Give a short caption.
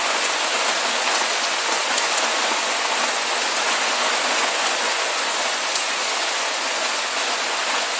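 Heavy rain falling steadily: an even hiss with a fine patter of drops.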